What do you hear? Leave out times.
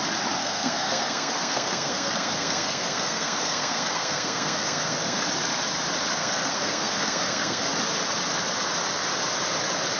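Steady rush of water falling and splashing from water-park fountains and slides, an even hiss with no breaks.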